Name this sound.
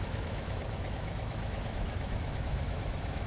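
boat engine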